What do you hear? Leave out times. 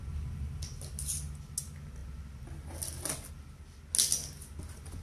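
Large corrugated cardboard shipping box being handled and opened: scattered crackles, scrapes and knocks of the flaps and an inner carton being moved.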